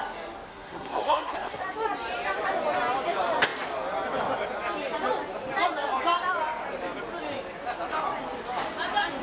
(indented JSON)
{
  "title": "三重果菜市場, New Taipei City, Taiwan - wholesale market",
  "date": "2012-03-08 06:05:00",
  "description": "Fruits and vegetables wholesale market\nSony Hi-MD MZ-RH1 +Sony ECM-MS907",
  "latitude": "25.07",
  "longitude": "121.49",
  "altitude": "6",
  "timezone": "Asia/Taipei"
}